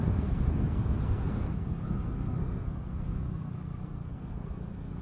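Honda Grom's 125cc single-cylinder engine running at road speed, mixed with wind rushing over the microphone, growing quieter about halfway through.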